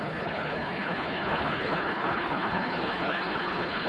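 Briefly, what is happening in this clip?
Boeing 747-400's four jet engines on final approach, the roar growing louder as the jet comes close and low, with a high fan whine on top that drifts slightly down in pitch as it passes.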